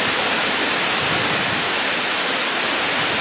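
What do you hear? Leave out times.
Waterfall: a steady rush of falling water splashing over rock.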